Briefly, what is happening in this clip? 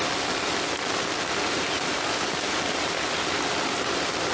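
Steady rain falling on forest foliage: an even hiss with a few sharp ticks of single drops.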